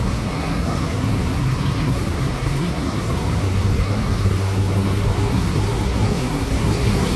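Scania K410 CB sleeper bus's rear-mounted diesel engine running as the bus pulls away from the fuel pumps, a steady low drone.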